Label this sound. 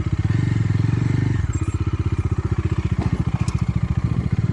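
motorcycle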